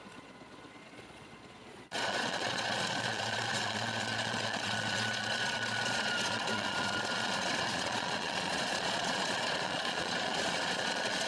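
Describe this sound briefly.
Kesla truck-mounted wood chipper running. A quieter engine hum with a steady whine comes first.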